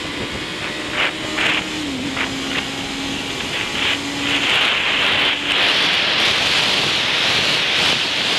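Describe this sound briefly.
Motorcycle engine heard from the rider's seat.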